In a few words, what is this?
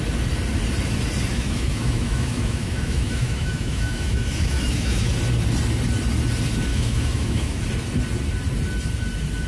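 passenger train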